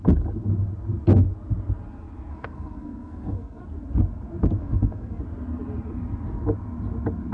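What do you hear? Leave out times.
Knocks and taps on a barn owl nest box, heard from inside it.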